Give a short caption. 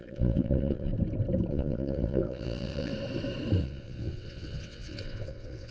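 Scuba diver breathing through a regulator underwater.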